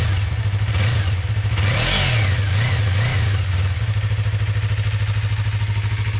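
2020 Yamaha MT-03's 321 cc parallel-twin engine running, heard close to its exhaust. It is revved up and down a few times in the first half, with the biggest blip about one and a half seconds in, then settles to a steady idle.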